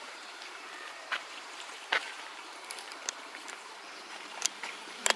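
Outdoor ambience: a steady faint hiss with a few sharp clicks scattered through it, the loudest a quick double click near the end.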